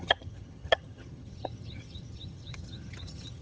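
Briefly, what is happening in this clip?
A knife chopping on a wooden cutting board.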